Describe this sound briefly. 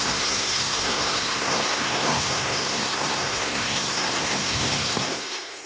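Plasma cutter torch hissing steadily as it cuts quarter-inch plate.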